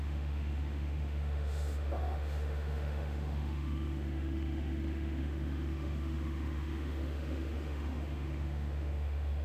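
Diesel semi-truck engine idling, a loud, steady low drone that does not change.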